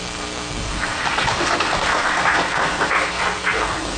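A rapid, irregular run of short clicks and taps lasting about three seconds, over a steady electrical mains hum.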